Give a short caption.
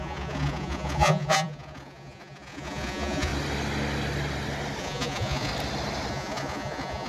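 Heavy diesel trucks, among them a Scania tractor unit, driving past with a steady engine drone and tyre noise, in several short clips.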